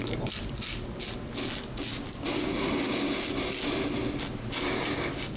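Merkur 37C slant safety razor with a Derby blade scraping through longer stubble under shaving cream: a run of short, faint scraping strokes. These are small strokes on a first pass over a grown-out beard.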